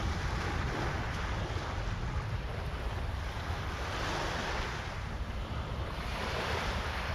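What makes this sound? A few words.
waves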